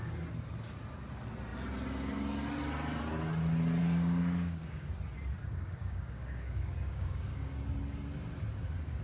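A vehicle engine idling with a steady low rumble. Some held tones swell over it from about one and a half to four and a half seconds in.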